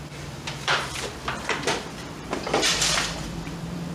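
Light knocks and rustling from handling at a wooden floor loom, with a louder clattery stretch about three seconds in, over a low steady hum.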